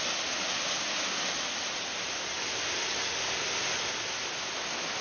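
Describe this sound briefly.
Creek water pouring over a small rocky waterfall into a pool: a steady, unbroken rushing hiss.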